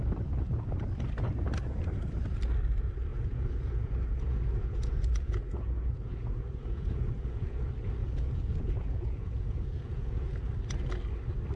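Wind buffeting the microphone of a camera on a moving bicycle: a steady low rumble, with a few faint ticks.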